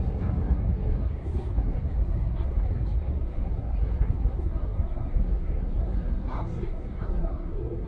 Huangpu District, Shanghai - Line 10 (Shanghai Metro)
from East Nanjing Road Station to Laoxime Station, Binaural recording, Zoom H6+ Soundman OKM II